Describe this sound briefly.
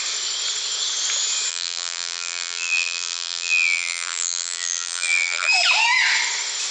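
Nature ambience.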